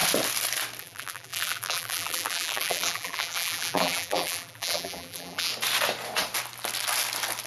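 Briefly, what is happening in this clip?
Kong Kickeroo cat toy's crinkle filling crinkling in irregular bursts as a kitten grabs, bites and kicks it, with short pauses and a few sharp knocks against the floor.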